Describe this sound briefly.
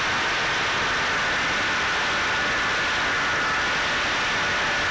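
Onboard sound of a Caipirinha 2 fixed-wing FPV drone in flight: the steady whine of its electric motor and propeller over a constant rush of airflow.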